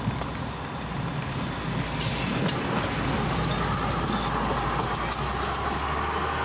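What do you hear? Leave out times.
Mariazellerbahn narrow-gauge electric train running, a steady rumble of wheels on rail.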